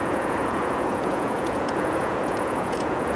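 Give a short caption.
Steady outdoor background noise with no rise or fall, with faint high chirping on top.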